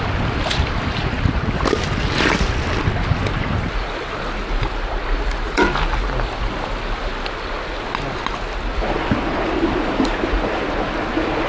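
A few sharp clinks of a metal spoon and a skimmer against a steel bowl and a cauldron, over a steady hiss. There is one clink about one and a half seconds in, another near the middle, and two close together a little later.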